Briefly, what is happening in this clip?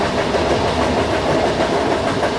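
Passenger train running at speed, heard from inside: a steady rumble of steel wheels on the rails, with the clatter of the wheels over the track.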